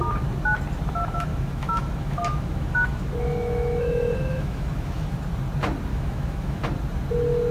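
Telephone dial tone cutting off as a number is keyed in: a quick run of about nine short keypad (DTMF) beeps. Then a ringback tone sounds twice, about a second each and four seconds apart, as the test call goes out, with a couple of faint clicks between.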